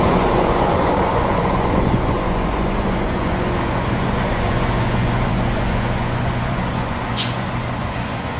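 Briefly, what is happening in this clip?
Class 170 Turbostar diesel multiple units at a station.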